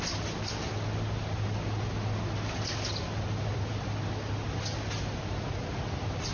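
Short, high-pitched chirps from a small animal, coming in quick groups of two or three a couple of seconds apart, each note dropping in pitch, over a low steady hum.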